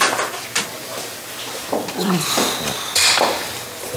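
Low, indistinct vocal sounds in a small room, with a few light clicks and one sharp knock about three seconds in.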